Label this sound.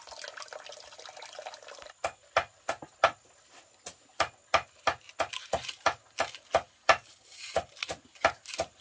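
knife chopping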